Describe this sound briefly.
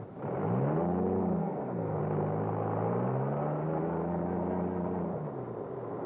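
A motor vehicle's engine revving up and down: its pitch rises and falls several times.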